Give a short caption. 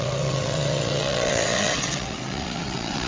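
Tuned 116cc underbone racing motorcycle revving hard as it passes again and again through a corner, the engine note swelling and rising on each pass and fading in between.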